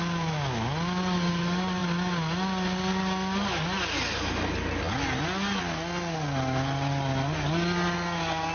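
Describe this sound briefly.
Gas chainsaw running at high revs while cutting into the trunk of a dead pine.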